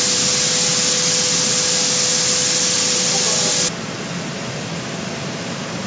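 Steady loud spray hiss from paint-shop robots coating a car body, with a faint steady tone underneath. About four seconds in it cuts off abruptly, leaving a quieter steady hiss of air.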